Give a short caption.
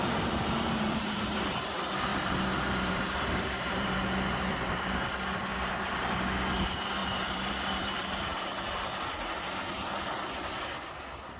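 Case IH Magnum 340 tractor's diesel engine running steadily.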